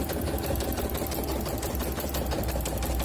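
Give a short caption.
CNY computerised embroidery machine stitching steadily at speed, the needle going in a fast, even rhythm. It is a test run after repair of heavy turning and poor stitching, with a new inner rotary hook, presser foot and bobbin case fitted.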